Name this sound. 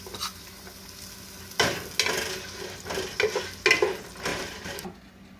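frying onions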